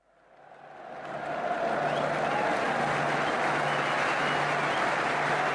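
Football stadium crowd noise fading in over about a second and a half, then holding steady as a dense murmur of many voices.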